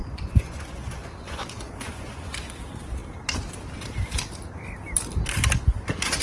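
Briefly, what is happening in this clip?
Wide metal landscape rake dragged back and forth over loose topsoil, scraping in irregular strokes as the ground is levelled for turf, with a few dull knocks.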